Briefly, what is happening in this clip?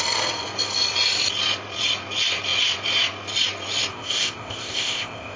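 Wood lathe running with a steady hum while a turning gouge cuts the spinning wood cylinder, scraping and shaving in uneven strokes.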